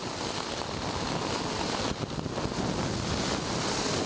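Wind rushing and buffeting over the microphone of an open-cockpit ultralight trike in flight, with the trike's engine running beneath it, in gusty, turbulent air on approach.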